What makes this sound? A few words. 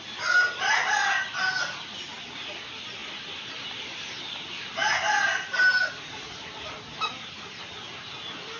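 rooster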